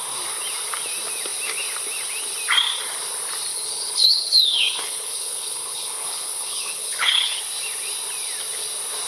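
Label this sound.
trogon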